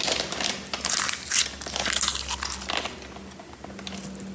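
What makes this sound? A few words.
plastic bag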